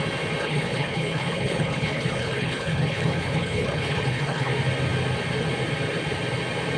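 Stick welding machine humming steadily, a low buzz with hiss over it.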